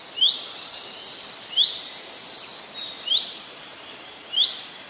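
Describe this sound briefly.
Birds chirping.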